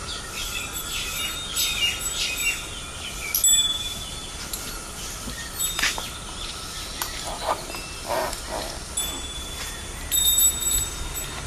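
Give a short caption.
Light clinking and jingling of a horse's harness fittings as the horse shifts and the harness is adjusted, with short bell-like rings and sharp clicks scattered throughout.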